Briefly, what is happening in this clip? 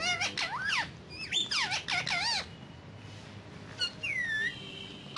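Indian ringneck parakeet calling.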